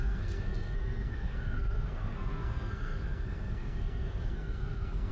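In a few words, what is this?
siren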